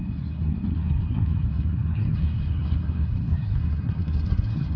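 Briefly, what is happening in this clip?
Park ambience: a steady low rumble.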